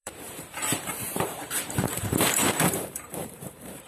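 Irregular light clicks, knocks and rustles of objects being handled, bunched together about a second to three and a half seconds in.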